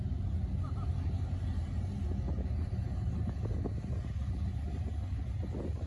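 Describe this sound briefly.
Big-block engines of a 35-foot Fountain powerboat running at idle speed, a deep steady rumble.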